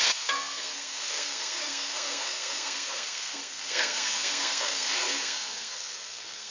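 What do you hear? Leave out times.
Wet ginger, garlic and green chilli paste hitting hot oil in an aluminium karahi.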